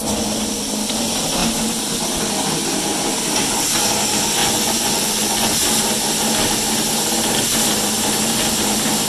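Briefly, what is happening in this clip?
Automated microgreen seeding machine running after the SEED button is pressed, its gantry seed dispenser at work.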